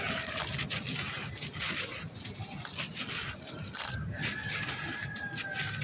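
A wet concrete chunk being squeezed and crumbled by hand over a basin of water: irregular gritty crackling and crunching, with crumbs dropping into the water. A thin, slightly falling high tone is held in the background for over a second, about four seconds in.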